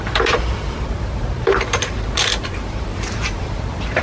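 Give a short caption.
Socket wrench on an extension bar undoing the small 10 mm nuts that hold an outboard's plastic fuel tank.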